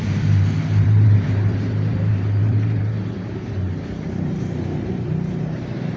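Outdoor background noise with a motor, most likely a vehicle engine, running as a low steady hum. The hum is loudest from about a half to three seconds in, then fades.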